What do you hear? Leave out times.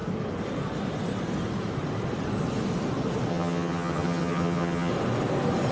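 Electric commuter train pulling into the station and running along the platform, its steady rumble growing louder as it comes alongside.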